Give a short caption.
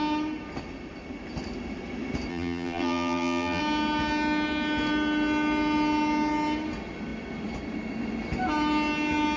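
Vande Bharat Express trainset sounding its horn in a series of long blasts.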